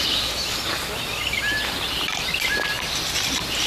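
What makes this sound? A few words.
bird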